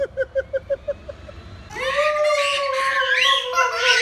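Voices: first a quick run of about eight short 'ah' sounds, then a long held cheer of 'woooo', sinking slightly in pitch, with higher squeals and chatter over it.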